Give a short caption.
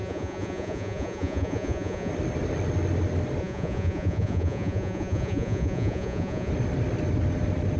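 Steady low engine rumble of a boat under way, with water and wind noise over it.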